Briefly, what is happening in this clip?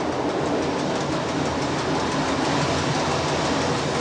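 A railcar running along the track, heard from inside the driver's cab.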